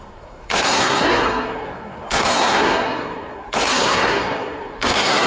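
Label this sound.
rifle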